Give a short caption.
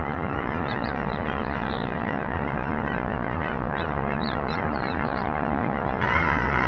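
A large flock of geese honking: a dense, continuous chorus of many overlapping calls.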